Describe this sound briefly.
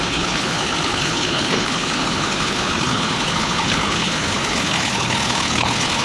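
Off-road 4x4's engine running at low, steady revs as it crawls over rock, growing louder as it comes closer, with a few faint knocks.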